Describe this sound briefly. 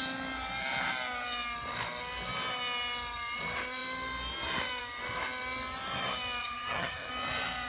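Synergy N5C radio-controlled helicopter in flight, its OS 55HZR two-stroke nitro glow engine and rotor running throughout.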